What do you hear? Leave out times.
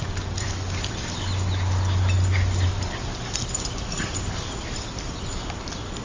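A small schnauzer and a chihuahua running and playing in wet grass: scattered short ticks and rustling.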